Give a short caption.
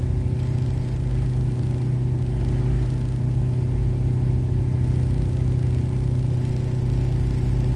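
Passenger ferry's engines running at steady cruising power, heard inside the cabin as a loud, even low hum with a stack of steady tones above it.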